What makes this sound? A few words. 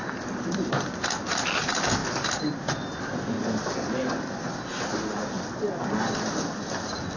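camera shutter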